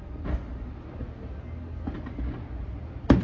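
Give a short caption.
Distant fireworks bursting.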